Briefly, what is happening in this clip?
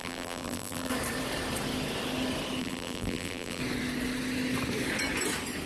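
Recycling lorry running, a steady engine hum with several sharp knocks and clatters through it.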